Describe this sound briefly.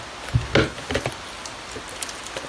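Slime being kneaded and stretched by hand in a plastic tub: scattered wet squishes and sticky pops.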